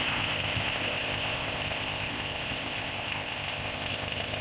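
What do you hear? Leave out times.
Farm tractor engines idling steadily.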